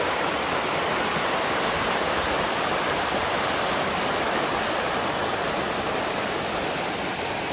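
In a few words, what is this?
waterfall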